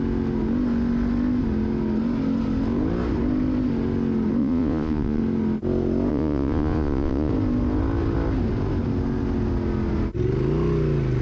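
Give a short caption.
Honda Transalp XL750's parallel-twin engine through a Mivv Dakar exhaust and Arrow decat, ridden hard off-road, its revs rising and falling all the way through.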